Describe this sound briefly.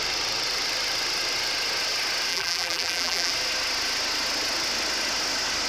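Air ambulance helicopter approaching to land, its rotor and turbine noise growing steadily louder as it comes in and descends toward the helipad.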